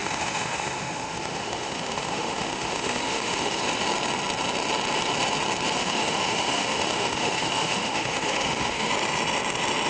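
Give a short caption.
Stick-welding arc from a 6010 electrode running a downhill root pass on beveled steel plate.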